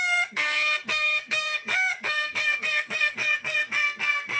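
Duck call blown in a hail call (high ball): a rapid, even string of short, loud quacking notes, about four a second, tapering down in pitch, with a few squeals in it.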